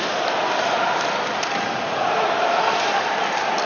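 Steady murmur of an ice hockey arena crowd during play, with a few faint sharp clicks of sticks, puck and skates on the ice.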